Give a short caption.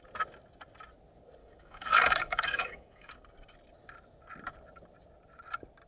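Metal climbing hardware, carabiners and a rope friction device, clinking in scattered light clicks.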